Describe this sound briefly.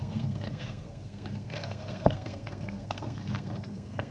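A sheet of paper being folded and creased by hand: faint, irregular rustles and crinkles.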